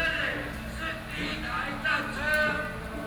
Ketagalan Boulevard, Taipei City - Protest
Protest marchers prepared to move to other government departments, Sony PCM D50 + Soundman OKM II
Zhongzheng District, Taipei City, Taiwan, 18 August 2013